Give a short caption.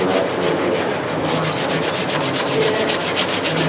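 Wood lathe spinning a turned wooden piece with open spiral arms while a gloved hand holds a pad against it: a steady rubbing hiss with a fast, even flutter.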